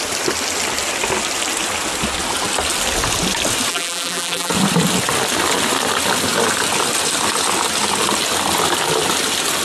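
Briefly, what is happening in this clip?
Cold spring water gushing from spouts in a wooden barrel and splashing onto wooden decking, with one jet running into a plastic bottle being filled.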